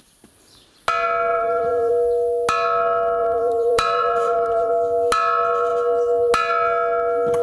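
A hanging metal cylinder used as an alarm bell, struck five times with a metal bar. The strikes come at roughly one-and-a-half-second intervals, and each leaves a long, steady metallic ringing. Five strikes is the signal for an alarm.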